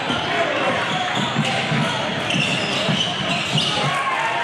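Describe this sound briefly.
Live gym sound of a basketball game: players' and spectators' voices and shouts, with a ball bouncing and shoes on the hardwood court.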